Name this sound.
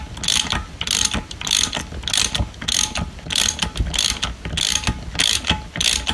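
ratchet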